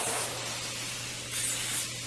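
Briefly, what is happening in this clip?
Airbrush spraying paint in short hissing bursts of air.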